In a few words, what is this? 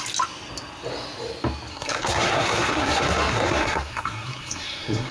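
pouring liquid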